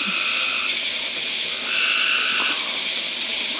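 Frogs calling in a steady high-pitched chorus, with one even call held about a second and repeated roughly every two seconds.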